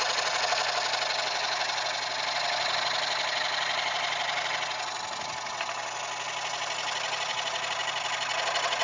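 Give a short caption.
Early-1930s Dunlop scroll saw, belt-driven from a separate electric motor, running steadily as its blade saws through a wooden board.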